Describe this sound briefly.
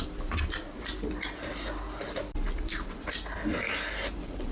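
Close-miked eating sounds: wet chewing, lip smacks and mouth clicks as rice and meat curry are eaten by hand, with the soft squish of rice being mixed by fingers. A faint steady hum runs underneath.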